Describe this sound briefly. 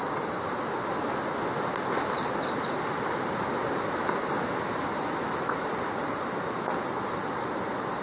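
Baseball smacking into leather gloves during a game of catch.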